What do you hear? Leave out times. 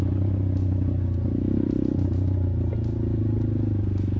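Motorcycle engine running continuously, the low engine note steady throughout.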